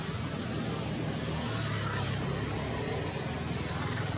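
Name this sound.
traffic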